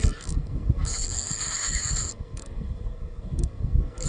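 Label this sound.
fishing reel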